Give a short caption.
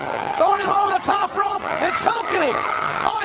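Speech throughout: fast, excited voices calling the action, over a steady background of arena crowd noise.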